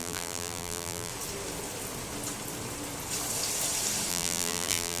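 Semolina-and-curd pakoras deep-frying in hot oil in a kadhai: a steady crackling sizzle of the oil bubbling around the batter, growing louder a little past three seconds in.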